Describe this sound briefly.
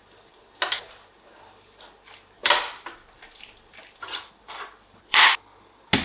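Wooden spatula stirring chicken in a thick cream sauce in a stainless steel frying pan: a string of short scrapes against the pan.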